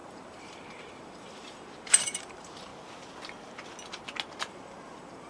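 A sharp metallic clink with a brief ringing about two seconds in, then a few lighter clicks and taps a couple of seconds later, over faint background.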